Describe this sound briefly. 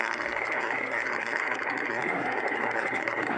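Steady running noise of the Setsugekka diesel railcar heard from inside, with wheels on rail and the engine in a loud, continuous rumble, as if echoing in a tunnel.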